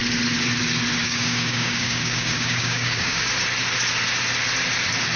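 Water pouring into the drum of a Samsung top-load washing machine, a steady splashing rush at full flow: the water supply that earlier only trickled in is working again, the fix for a 4C water-supply error.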